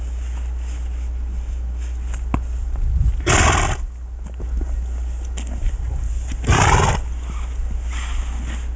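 Bay mare snorting twice, about three seconds apart, each a short, loud, fluttering blow through the nostrils.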